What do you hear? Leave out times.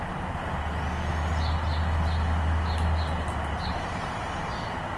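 Small birds chirping outdoors: short high chirps in little groups and a few arching calls, over a steady hiss.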